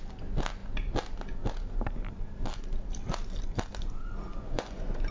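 Close-up crunching of a mouthful of mixed seeds being chewed: irregular sharp crunches, a few a second.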